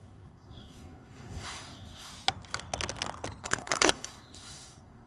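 Black plastic seedling cell tray crackling and clicking as onion seedlings are pushed out of their cells, with gloved hands rustling in soil. The crackling builds to a quick cluster of sharp clicks about three and a half seconds in, then stops.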